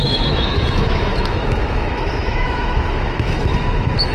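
Volleyballs being struck and bouncing, with sharp thuds scattered through, over the steady din of a large hall. A referee's whistle sounds briefly at the start as the server readies, and a short squeak comes near the end.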